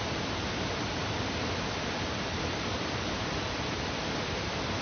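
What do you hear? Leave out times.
Waterfall: a steady, dense rush of falling water with no let-up.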